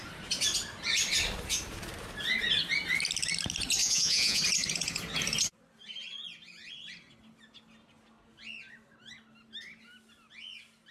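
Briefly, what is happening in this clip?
A flock of budgerigars chattering and chirping densely and loudly.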